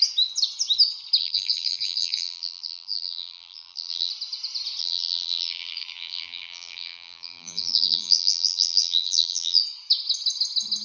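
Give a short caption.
A chorus of small birds chirping and trilling.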